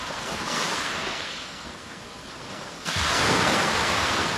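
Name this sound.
waves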